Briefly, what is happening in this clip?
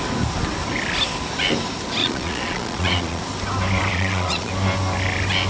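Bar-headed geese giving short, faint honking calls here and there while they feed.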